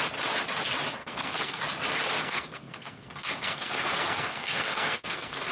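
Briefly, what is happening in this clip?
Rummaging with plastic packaging crinkling: irregular rustles and crackles while a LEGO polybag is searched out.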